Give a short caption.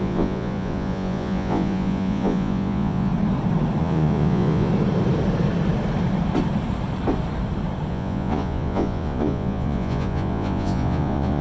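Union Pacific streamlined passenger cars rolling slowly past on steel wheels: a steady rumble with irregular sharp clicks as the trucks cross rail joints.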